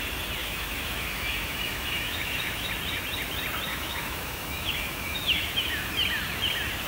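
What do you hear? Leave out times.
Wild turkeys gobbling, faint, many gobbles following one another with hardly a pause.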